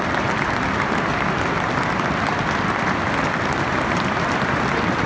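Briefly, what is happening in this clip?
Football stadium crowd applauding steadily as a minute's applause: dense, continuous clapping from thousands of people with no let-up.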